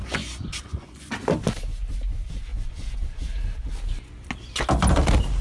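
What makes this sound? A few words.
car door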